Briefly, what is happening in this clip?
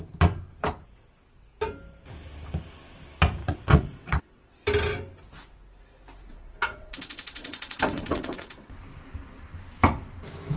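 Kitchen prep sounds: scattered taps and clicks as an eggshell is cracked and peeled over a cloth.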